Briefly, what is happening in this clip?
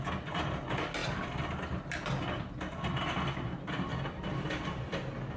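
Rice cooker running with a steady rumbling, rattling noise, with scattered clinks and scrapes of a spoon against a steel saucepan as a stew is stirred.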